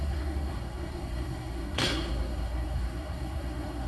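A single sharp click about halfway through, over a faint steady electrical hum.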